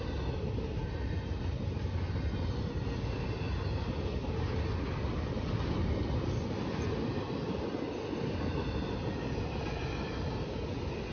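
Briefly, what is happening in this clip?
Double-stack container well cars of a freight train rolling past a grade crossing. Their steel wheels make a steady rumble and clacking on the rails.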